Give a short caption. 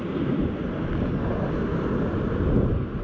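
Loud rushing whitewater of a big-volume river rapid, heard from inside the rapid with water and wind buffeting the microphone, and short splashes throughout.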